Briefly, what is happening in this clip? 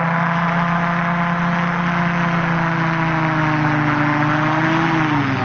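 I-TEC Maverick powered-parachute flying car's engine and propeller running steadily at power.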